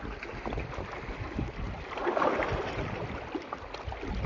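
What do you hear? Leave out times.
Wind rushing over the microphone, with small waves lapping against the rocky shore.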